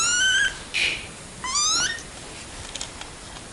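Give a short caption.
Kittens meowing: about four high, thin meows, several rising in pitch.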